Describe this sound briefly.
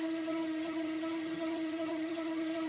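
Milling machine with a large face-milling cutter cutting metal.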